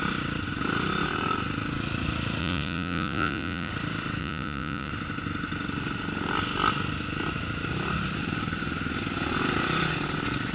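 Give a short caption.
Dirt bike engines running steadily at moderate revs, with small rises and falls in pitch, heard from a helmet-mounted camera.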